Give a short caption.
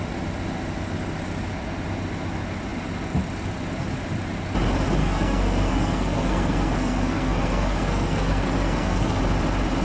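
Steady idling of vehicle engines, a low continuous hum.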